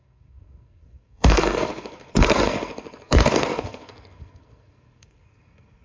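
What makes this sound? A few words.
pistol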